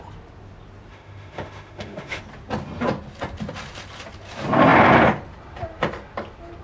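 A string of light knocks and clicks, with one louder rubbing scrape about four and a half seconds in.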